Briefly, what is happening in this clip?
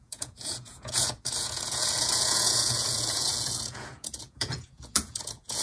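HO-scale Lifelike F7A model locomotive's pancake motor and gears running in stops and starts on the track.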